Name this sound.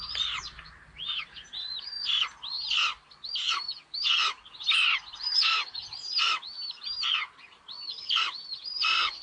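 bird of prey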